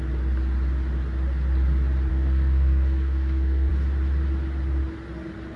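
A low rumble that cuts off suddenly about five seconds in, over a steady low hum.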